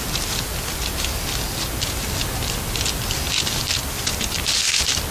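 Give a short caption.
A dough scraper and spoon scraping and rubbing over floured baking paper as proofed bread dough is folded and shaped. The scrapes are short and come in scattered groups.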